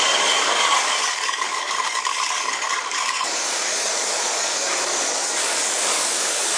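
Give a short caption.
Large lathe turning a big rusty metal casting while a single-point tool bit cuts across its face, shearing off chips: a steady grinding hiss with a faint high whistle at times.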